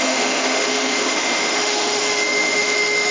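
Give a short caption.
Upright carpet cleaner running steadily as it is pushed across a woven rug, its motor giving a continuous hum with a steady high whine over it.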